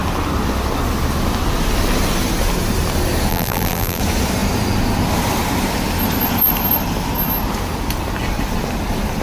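Steady city street traffic noise: a constant low rumble of cars and other road vehicles running past.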